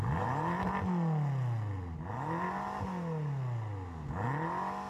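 2016 BMW M5's 4.4-litre twin-turbo V8 revved three times from idle through its quad exhaust. Each time the pitch climbs quickly, then sweeps slowly back down.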